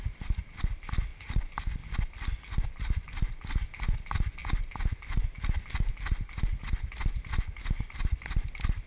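Skateboard rolling fast over a hard floor, its wheels knocking over the joints in a rapid, uneven run of clacks, about five a second, picked up close to the board.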